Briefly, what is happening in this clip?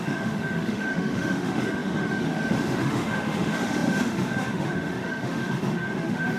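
Freight train cars rolling steadily past over a grade crossing, wheels clattering irregularly over the rails, while the crossing bell rings on with a steady high tone throughout.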